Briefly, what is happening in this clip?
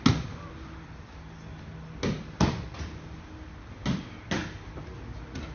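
Aikido partners being thrown and taking breakfalls on the dojo mats.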